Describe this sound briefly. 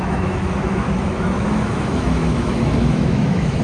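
City street traffic: vehicle engines running under a steady low rumble.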